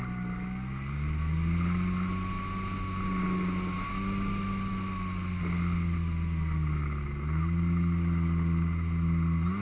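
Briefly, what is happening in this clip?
RC model plane's motor and propeller heard from a camera on board: a steady loud drone in flight.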